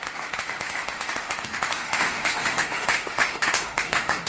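Audience applause: many hands clapping, with sharper close claps standing out from about two seconds in.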